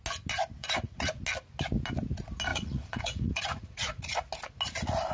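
Metal spoon stirring and scraping thick chili paste around a granite mortar: a quick, even run of clicking scrapes of steel on stone, several a second.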